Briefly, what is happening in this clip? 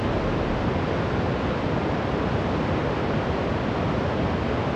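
Rapids of the James River in flood, a steady, loud rush of high water pouring through churning standing waves.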